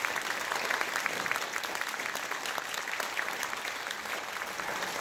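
Audience applauding: dense, continuous clapping that eases slightly toward the end.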